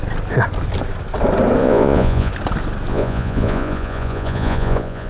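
Motorcycle engine running under way off-road, a steady low rumble with a louder, rougher stretch about one and a half seconds in.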